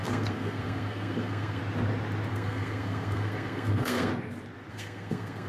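Blast cabinet door being squeezed shut and latched against its weather strip: a small click near the start and a sharp clunk about three and a half seconds in, over a steady low hum.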